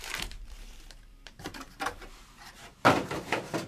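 Foil-wrapped trading-card packs being handled and stacked on a tabletop: faint rustling and small clicks, then a louder crinkling knock about three seconds in as the stack is set down.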